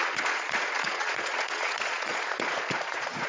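Audience applause, with one close pair of hands clapping sharply about three times a second above the crowd's clapping; it eases off near the end.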